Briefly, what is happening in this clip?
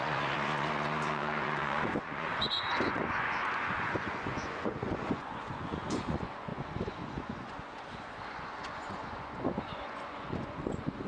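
Live sound of a small-sided football match on artificial turf: players' shouts and short knocks of the ball, with wind on the microphone.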